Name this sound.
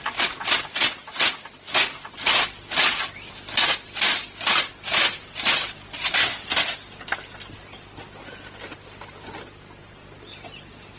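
scraping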